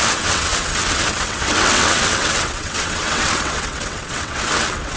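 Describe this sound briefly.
Heavy rain and wind beating on a car, heard from inside the cabin: a loud, steady rush of noise with many small patters and brief gusts.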